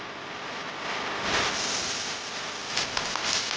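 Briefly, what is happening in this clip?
Sharp clicks and knocks over a steady hiss: a small 1:16 RC rock crawler clattering over stone steps.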